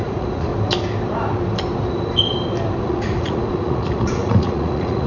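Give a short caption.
A few sharp clicks and taps from a crab leg and its shell being handled in a glass sauce bowl while eating.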